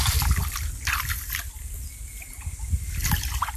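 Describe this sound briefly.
Water splashing and dripping as a cast net is hauled up out of a stream by someone wading, with a few louder splashes along the way.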